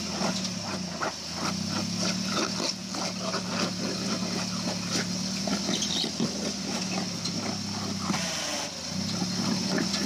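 Rock crawler's engine running steadily at low revs while its tires work against a rock ledge, with scattered knocks and scrapes. The loudest knocks come about two and a half seconds in and again about five and a half seconds in.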